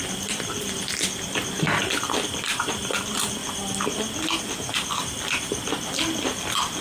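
Close-miked eating of spicy chicken feet in curry sauce: irregular soft clicks and smacks of biting, gnawing and chewing, with one sharper bite about one and a half seconds in.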